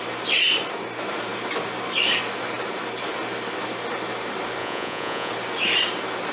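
Three short high chirps, about a half, two, and five and a half seconds in, over a steady low hum and hiss.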